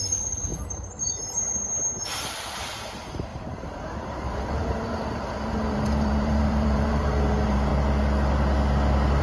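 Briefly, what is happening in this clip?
Rear-loader garbage truck's diesel engine passing close.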